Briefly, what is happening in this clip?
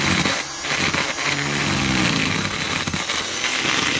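Lidl electric straight grinder running with a burr carving olive wood.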